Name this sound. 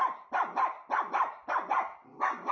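dog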